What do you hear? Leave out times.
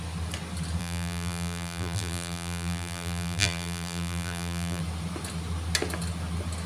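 Wooden slotted spatula stirring a thick sauce in a steel cooking pot, with a few knocks against the pot.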